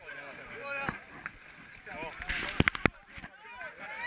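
Chatter of people nearby, not close to the microphone, with a short rush of noise and two or three sharp knocks about three seconds in.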